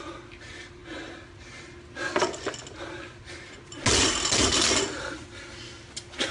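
A loaded barbell is dropped from overhead onto concrete about four seconds in: the weight plates slam down, strike again as they bounce, and the bar rattles.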